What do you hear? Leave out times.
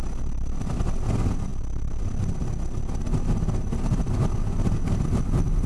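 Car driving, heard from inside the cabin: a loud, steady low rumble of engine and road noise.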